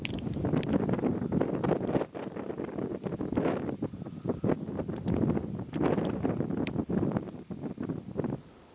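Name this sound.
wind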